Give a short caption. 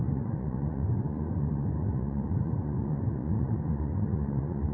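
Steady jet engine and cabin noise heard inside an airliner's cabin as it taxis slowly on the ground at low thrust.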